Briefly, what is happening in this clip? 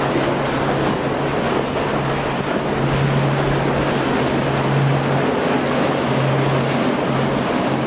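Surf and waves with wind noise on the microphone, under a steady low drone of outboard motors from boats running through rough water.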